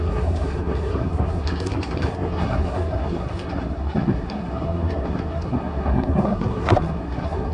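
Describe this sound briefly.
Docklands Light Railway train running along the track, heard from inside the carriage: a steady low rumble with a steady hum over it, and a few sharp clicks.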